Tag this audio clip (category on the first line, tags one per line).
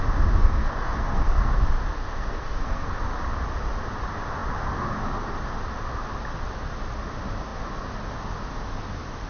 Soundscapes > Nature
phenological-recording
soundscape
alice-holt-forest
meadow
nature
natural-soundscape
raspberry-pi
field-recording